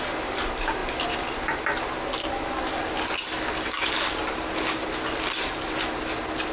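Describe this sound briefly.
Several people eating with their hands: chewing and mouth smacks, with irregular soft clicks as fingers pick through rice and fried food, over a faint steady hum.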